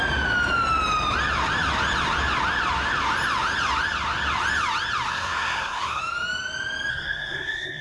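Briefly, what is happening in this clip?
Emergency vehicle siren: a slow rising-and-falling wail.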